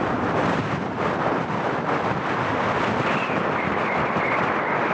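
Embraer jet airliner's turbofan engines on final approach, mixed with strong gusty wind buffeting the microphone. A faint engine whine rises into the roar about three seconds in.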